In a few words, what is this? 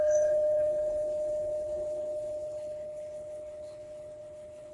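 singing bowl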